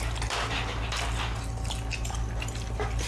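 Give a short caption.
Close-miked eating sounds: chewing.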